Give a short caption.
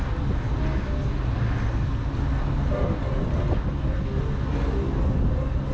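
Dutch barge's inboard engine running steadily as the boat cruises along the canal, a low, even sound with no change in pace.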